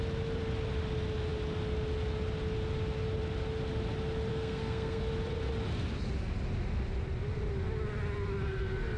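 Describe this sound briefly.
Sportbike engine running at sustained high revs under a heavy rush of wind and road noise, heard on board at racing speed.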